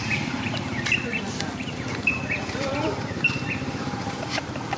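A bird calling: a short high chirp that drops at its end, repeated four times about once a second, over a steady low rumble.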